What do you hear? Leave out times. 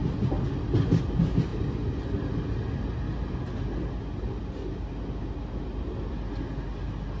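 Garib Rath Express passenger train running along the track, heard from an open coach door: a steady low rumble of wheels on rails, with a few sharp clicks along the way.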